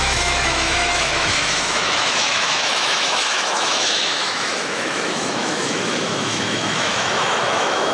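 Miniature turbine engine of a radio-controlled model jet at high power during its takeoff run and climb-out: a steady jet rush with a thin high whine, swelling about three and a half seconds in as the model passes close.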